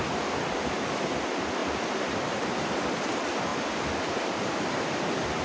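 Steady, even hiss of background noise with no distinct sounds standing out of it.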